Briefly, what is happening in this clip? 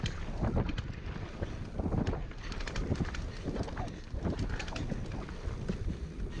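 Wind buffeting the action camera's microphone while a Specialized Demo 8 downhill mountain bike rattles and clatters over a rough dirt trail at speed.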